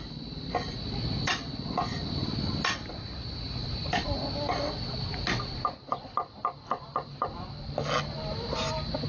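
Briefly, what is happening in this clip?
Kitchen knife chopping food on a wooden cutting board.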